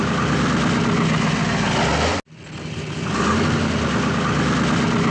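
Engine of a classic Chevrolet car running steadily. The sound cuts out abruptly about halfway through and fades back in.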